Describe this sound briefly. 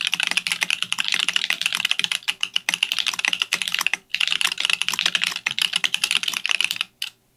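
Fast, continuous typing on an ergonomic mechanical keyboard.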